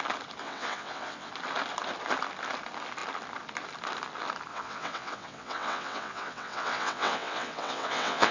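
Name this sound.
plastic bag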